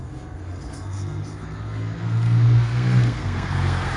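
A motor vehicle engine running in the background, a low hum that grows louder about two and a half seconds in, with a rising hiss near the end.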